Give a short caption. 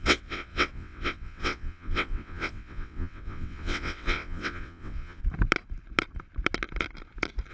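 Rapid, irregular clicking and jangling from an Alaskan Malamute's harness and the action camera mounted on it, jolted with each stride as the dog walks.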